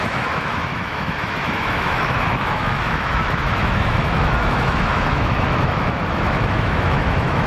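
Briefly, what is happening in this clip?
Boeing 757-200's twin jet engines running at close range.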